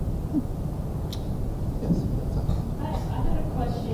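A faint, muffled voice speaking off-microphone over a steady low rumble of room noise, growing a little clearer near the end.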